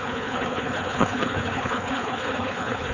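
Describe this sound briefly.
Swarm of honey bees buzzing steadily as they crowd onto flour laid out as an outside pollen-substitute feed, foragers working it in place of pollen.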